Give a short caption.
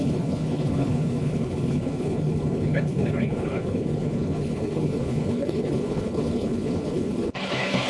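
Steady low drone of workshop machinery running continuously, with faint voices in the background.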